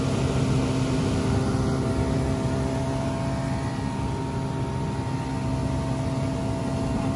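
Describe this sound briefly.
Vactor vacuum truck running steadily at a drain box, its engine and vacuum system giving a constant drone over a rushing hiss.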